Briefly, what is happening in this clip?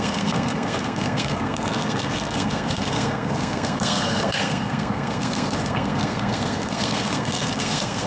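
Thin paper and tissue wrapping rustling and crinkling in the hands as small accessories are unwrapped.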